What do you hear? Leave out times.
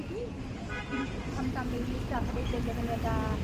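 Vehicle horns honking in street traffic.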